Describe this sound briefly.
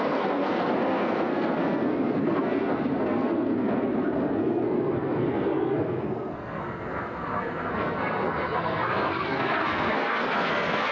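Jet noise from Red Arrows BAE Hawk T1 aircraft flying past, a loud, continuous rushing sound.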